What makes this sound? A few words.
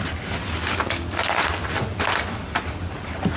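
flatbread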